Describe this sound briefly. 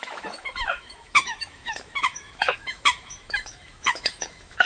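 Eurasian coots calling: many short, sharp calls in quick, irregular succession.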